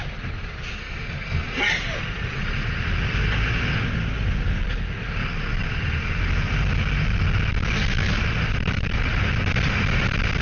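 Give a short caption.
Mercedes-Benz OM904 four-cylinder turbodiesel of a Mercedes-Benz LO-914 minibus, heard from inside the cabin while driving, with a steady low rumble.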